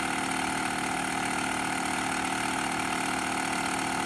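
2001 Pontiac Aztek GT's 3.4-litre V6 idling steadily after a cold start, with the rear air-suspension compressor running at the same time.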